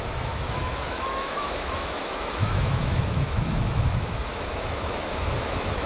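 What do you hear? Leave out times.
Small waves washing steadily onto a sandy, rocky shore, with uneven low gusts of wind buffeting the microphone.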